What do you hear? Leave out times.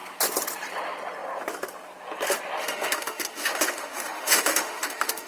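Scrap metal being handled and pulled off a trailer.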